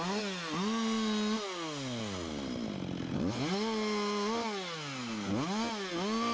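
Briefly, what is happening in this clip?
Husqvarna 560 XP two-stroke chainsaw running near full throttle while cutting wood.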